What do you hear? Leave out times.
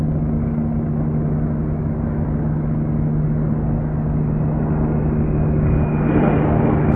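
AgustaWestland AW109S Grand helicopter approaching, its twin turboshaft engines and main rotor making a steady low drone that grows gradually louder.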